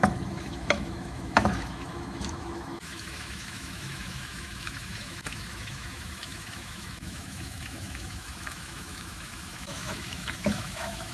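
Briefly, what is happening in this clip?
Tuna frying in olive oil in a nonstick pan, a steady sizzle, while a wooden spatula stirs and knocks against the pan with sharp clicks and scrapes.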